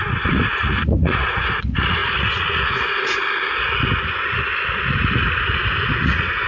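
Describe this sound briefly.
Grundig G2 Reporter shortwave radio tuned to 10.870 MHz, its speaker giving a steady hiss of band static with no station audible.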